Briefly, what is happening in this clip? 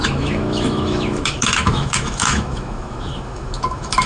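Handling clicks and light knocks as a CRT deflection yoke is worked loose and lifted off the picture tube's glass neck.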